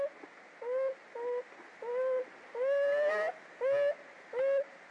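Beaver giving a run of about eight short whining calls, each bending slightly upward in pitch, the last one lower.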